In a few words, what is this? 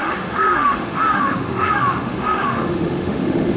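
crow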